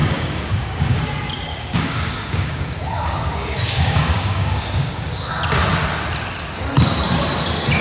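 A volleyball thudding off hands and the wooden court floor, echoing in a large sports hall, in several short knocks. The sharpest and loudest hit comes about six and a half seconds in.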